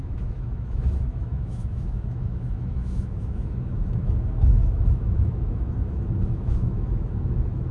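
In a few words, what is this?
car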